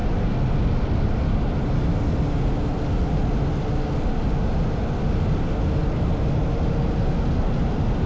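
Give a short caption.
Honda CRF1000L Africa Twin's parallel-twin engine running steadily at cruising speed, mixed with a constant rush of wind and road noise.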